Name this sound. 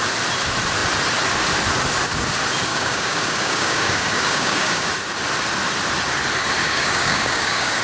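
hail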